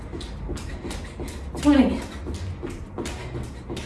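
Sneakers landing on a rug-covered floor in quick alternating high-knee steps, about three footfalls a second, with a woman's voice counting "twenty" about two seconds in.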